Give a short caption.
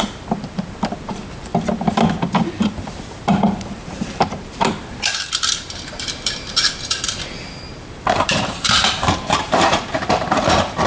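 Flat-head screwdriver turning a light switch's metal mounting screw into the electrical box.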